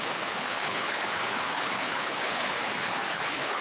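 Wind-driven rain beating on tent fabric, heard from inside the tent as a steady, even hiss.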